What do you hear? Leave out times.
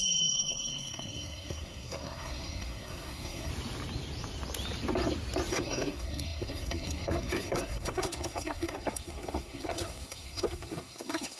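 Welding cables and an electrode holder being handled and their plug connectors pushed and twisted into the front sockets of an EENOUR MIG120L inverter welder, giving scattered clicks and knocks.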